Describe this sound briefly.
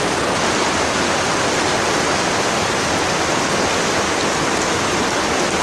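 Heavy rain falling onto fast-flowing muddy floodwater.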